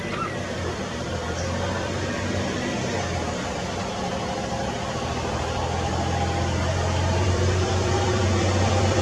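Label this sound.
vehicle engine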